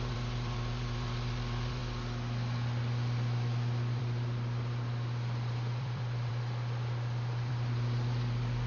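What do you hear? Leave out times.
Heat pump outdoor unit running, with a steady low hum and the air noise of its newly replaced condenser fan motor. The new fan motor runs noticeably quiet, with no bearing squeal.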